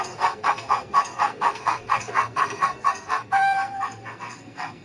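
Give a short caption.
Steam exhaust chuffs from the DCC sound decoder of an O gauge model steam locomotive.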